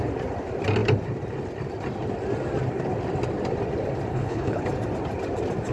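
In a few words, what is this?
steam train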